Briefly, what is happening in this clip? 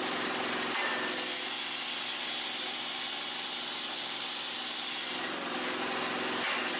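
Homemade firewood processor running through its cycle with no log: the hydraulic chainsaw bar swings down and back up with its chain spinning, over the steady run of the hydraulic drive.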